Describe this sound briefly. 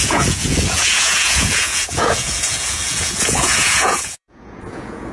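Garden hose nozzle spraying a hissing jet of water while a dog snaps and bites at it, with repeated bursts of spattering water.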